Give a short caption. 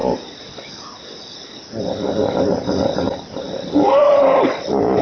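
Hippopotamus calling.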